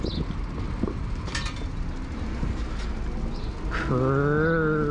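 Steady wind and road rumble on the microphone of an e-bike being ridden. Near the end comes a louder held pitched tone lasting just over a second, bending slightly up and back down.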